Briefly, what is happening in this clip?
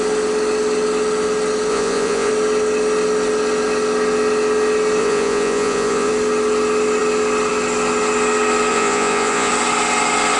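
CNC automatic wood-turning lathe running and cutting a wooden spindle: a steady machine whine made of several held tones over the hiss of cutting.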